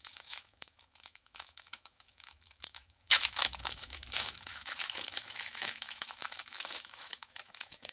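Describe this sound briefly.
Plastic foil wrapper of a 2022 Topps Pro Debut baseball card pack being torn open and crinkled, in irregular crackling stretches.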